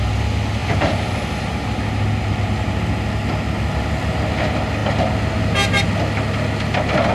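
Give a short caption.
Heavy dump truck's diesel engine running.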